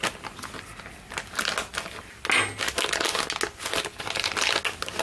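Small plastic parts bag crinkling and rustling in gloved hands, sparse at first, then busier from a sharp crackle about two and a half seconds in.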